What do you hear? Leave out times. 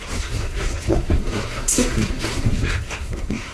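Two Staffordshire Bull Terriers play-fighting, with dog noises and paws scuffling on a rug in a quick, irregular jumble of short sounds.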